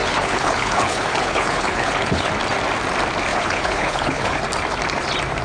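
Steady applause, a dense even clatter of many hands clapping.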